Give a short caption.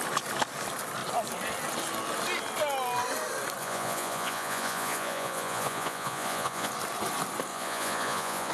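Skateboard wheels rolling over smooth pavement, with knocks from the board during tricks on a ledge.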